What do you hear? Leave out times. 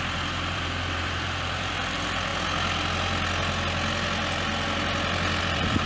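John Deere 401B tractor's four-cylinder diesel engine running steadily.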